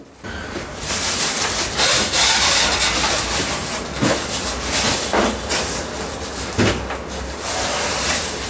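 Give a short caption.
Plastic packing bag rustling and crinkling as it is pulled off a flat-screen TV, with polystyrene foam packing pieces rubbing and knocking as they are handled. Occasional sharp knocks.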